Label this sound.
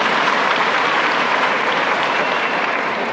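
applause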